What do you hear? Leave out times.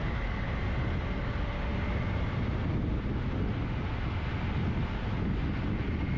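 Steady low rumble of vehicles in motion, with faint whining tones that slide up and down in pitch.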